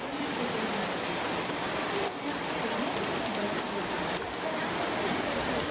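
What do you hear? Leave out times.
Rain falling steadily, recorded through a phone's microphone.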